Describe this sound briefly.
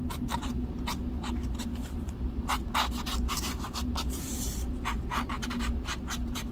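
Felt-tip strokes scratching across paper in quick runs.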